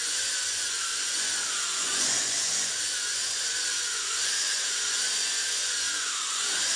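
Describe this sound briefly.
WLtoy V333 quadcopter's four small brushed motors and propellers whining in flight, the pitch wavering up and down with throttle.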